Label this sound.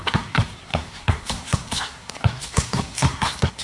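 basketball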